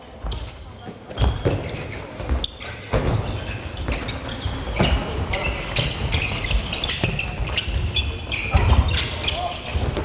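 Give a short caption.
Handballs bouncing and thudding on a wooden sports-hall court, with players' footsteps and short calls during a fast training drill.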